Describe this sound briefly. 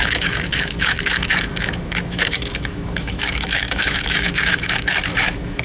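Stirring a gritty mixture of paint, iron filings and linseed oil in a petri dish: quick, irregular scraping and crunching as the tool works the mix against the dish, as she tries to get a good consistency.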